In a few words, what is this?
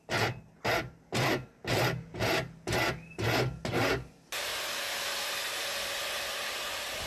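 rasp and drill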